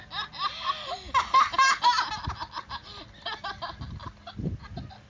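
Young girls laughing and giggling in short bursts, loudest about one and a half seconds in, with a few low rumbles near the end.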